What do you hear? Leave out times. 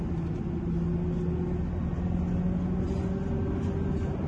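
Inside a Scania K230UB diesel bus under way: a steady loud drone with several humming tones that hold and drift slightly in pitch. The humming is the bus's unusually loud radiator cooling fan.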